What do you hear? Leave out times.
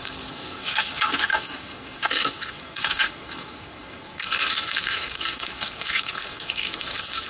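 Dry pine twigs snapping and crackling as they are broken by hand and laid into a Kelly Kettle's fire base for kindling, with rustling as they are handled. The snaps are sharp and come at irregular intervals.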